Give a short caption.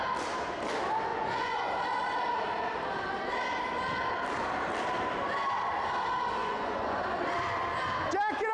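Gymnasium crowd noise at a wrestling match: spectators and coaches calling out and cheering, with thuds on the mat, echoing in the large hall.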